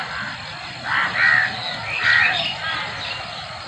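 Crows cawing: a few harsh caws, the loudest about one and two seconds in.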